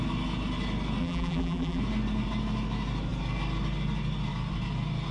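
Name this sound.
machinery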